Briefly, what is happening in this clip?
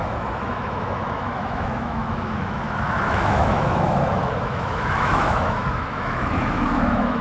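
Road traffic: cars passing one after another.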